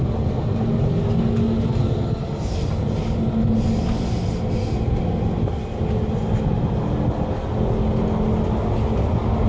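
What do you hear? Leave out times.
Kawasaki Heavy Industries C151 metro train running between stations, heard from inside the carriage: a steady rumble of wheels on track with a steady hum from its GTO-VVVF traction equipment.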